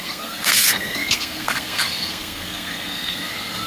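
Desktop PC fans spinning up after power-on, a faint whine that rises slowly in pitch over a steady low hum. A brief rush of noise comes about a second in, with a few light clicks.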